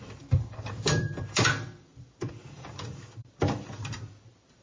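Wooden cabinet doors or drawers being handled: a series of knocks and clunks with a short squeak, the loudest a sharp knock about one and a half seconds in and another clunk about three and a half seconds in.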